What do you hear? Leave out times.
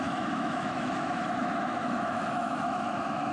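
Large-scale RC Bell 430 helicopter with a JetCat PHT3-XL model turbine engine, running steadily as it hovers and flies low. The turbine whine and the rotor noise carry on without a break, with a thin, high, steady whine on top.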